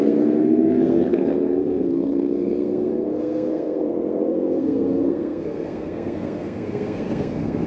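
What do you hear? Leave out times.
Motorcycle engine accelerating away from a stop.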